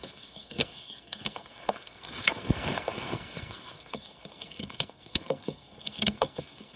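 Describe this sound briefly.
A blade chopping and carving green hazel sticks into tent pegs: a run of sharp cuts and knocks into the wood.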